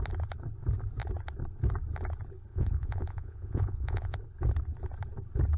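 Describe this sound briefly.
Va'a outrigger canoe being paddled at a steady pace: the paddle catching and pulling through the water in a repeating rhythm, water running along the hull, and a heavy low rumble with frequent small splashy clicks.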